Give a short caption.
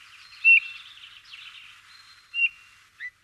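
Small songbirds calling.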